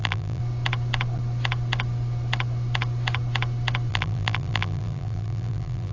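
Computer keyboard typing: about a dozen quick keystroke clicks at an uneven pace, stopping about five seconds in, over a steady low hum.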